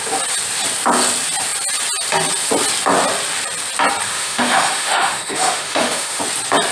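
Flat spatula stirring and scraping cluster beans around a nonstick kadhai, in irregular strokes about once or twice a second, over the light sizzle of the beans frying.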